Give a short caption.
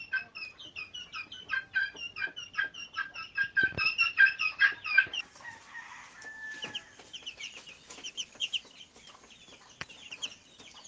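A flock of broiler chicks about two weeks old peeping.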